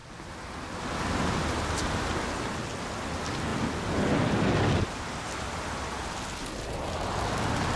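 Swelling rushes of noise with a deep rumble beneath, like sound-design risers: one builds and cuts off suddenly about four and a half seconds in, and another builds up near the end.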